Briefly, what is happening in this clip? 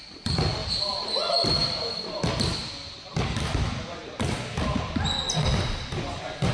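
Basketballs bouncing repeatedly on a gym floor as players dribble and shoot, the thuds echoing in a large gymnasium, with children's voices now and then.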